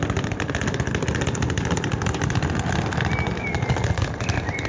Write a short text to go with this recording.
evening ambience in between housing area and court district / job center, few people passing-by, blackbirds, distant train. the area seems deserted after business hours. (SD702, Audio Technica BP4025)